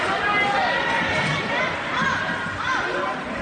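Indistinct voices of spectators in the stands, talking and calling out while the skaters race.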